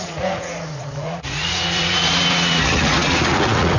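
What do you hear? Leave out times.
Rally car engines revving hard on a snowy gravel stage, the pitch rising and falling again and again with gear changes and throttle lifts.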